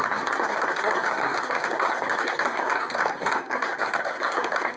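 A small audience applauding, many people clapping steadily.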